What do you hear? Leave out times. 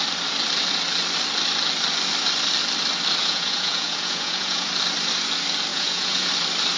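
Motor-driven water pump running steadily, with its hose jet hissing as it sprays hard across a concrete pen floor.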